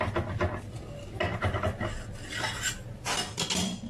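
A broad steel blade cutting through a block of parotta dough, knocking and scraping on a granite countertop. It makes sharp clicks and taps in three short clusters.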